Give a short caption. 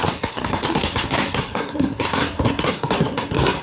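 A string of firecrackers going off on the ground.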